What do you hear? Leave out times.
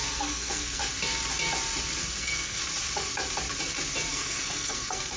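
Onion and chopped garlic sizzling as they fry in oil in a large pot, being sautéed toward golden, while a spoon stirs them and scrapes and knocks against the pot with many short, briefly ringing clicks.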